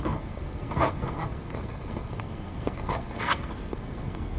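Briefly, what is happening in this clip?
Pug puppies shifting on soft bedding: a handful of short scratching and rustling sounds as a puppy rolls over and crawls across the blanket.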